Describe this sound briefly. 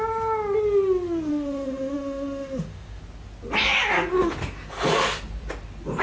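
Domestic cat yowling: one long drawn-out call that rises.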